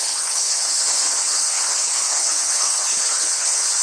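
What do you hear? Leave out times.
A steady, high-pitched chorus of insects, with a few faint brief noises at intervals lower down.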